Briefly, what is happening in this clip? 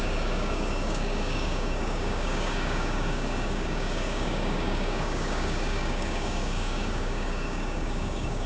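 Jet airliner's engines running at idle: a steady rush with a thin high whine over it, unchanging throughout.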